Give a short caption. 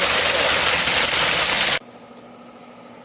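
Heavy truck driving: a loud, steady rushing noise with a low engine drone underneath.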